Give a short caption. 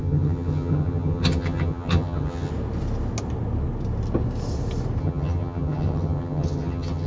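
Low steady rumble of a car driving.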